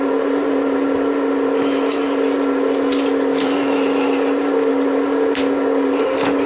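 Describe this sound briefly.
A steady machine hum with two held tones, over which come short rustles and light taps as thin wooden louvre door pieces and tape are handled.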